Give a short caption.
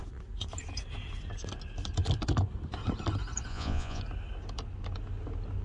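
Phone handling noise in a car cabin.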